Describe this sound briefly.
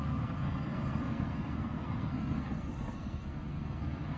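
Heavy diesel construction machine running steadily under load.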